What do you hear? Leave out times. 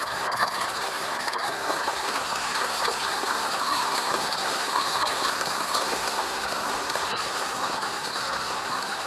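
A shallow rocky creek: water running steadily over stones and through a small cascade into clear pools.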